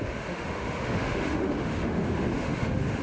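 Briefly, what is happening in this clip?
Siemens Vectron (Sr3) electric locomotives pulling a train away from a standstill: a steady rumble of the moving train.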